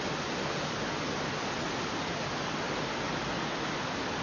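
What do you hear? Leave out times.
River water rushing and cascading over rocks in a steady, even rush.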